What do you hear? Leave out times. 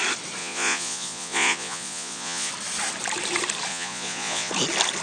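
Rottweiler swimming: faint water sloshing and small irregular splashes around the dog as it paddles.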